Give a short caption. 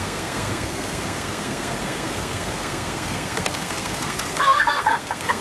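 Steady rushing of water spilling over a small concrete weir and down a rocky creek chute.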